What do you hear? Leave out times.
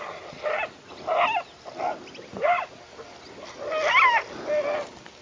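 Animal yelps and short cries from a scuffle between two honey badgers and a pack of wild canids: about seven sharp calls that bend up and down in pitch.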